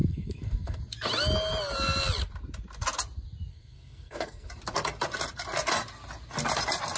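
Cordless drill-driver backing out a screw from the printer's frame. Its motor whines for about a second, about one and a half seconds in, rising as it spins up and falling as it stops. This is followed by irregular clicks and rattles of the screw and plastic printer parts being handled.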